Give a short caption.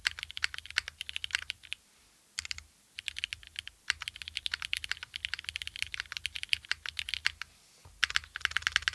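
Steady typing on a Peac Design PLX mechanical keyboard: lubed, filmed and polished Cherry MX Black linear switches with 62 g springs on an aluminium plate with plate foam, under GMK ABS keycaps. Rapid keystroke clacks run on with a few short pauses, and the switches still have some audible scratch, as the uploader says.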